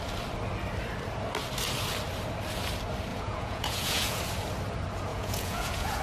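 Giant panda biting and chewing bamboo: two sharp snaps, about one and three and a half seconds in, each followed by a second or so of crunching.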